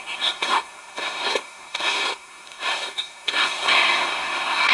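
A hairbrush drawn through long hair in short, quick strokes, each one scratchy. About three and a half seconds in, a steady hiss takes over, and there is a sharp click near the end.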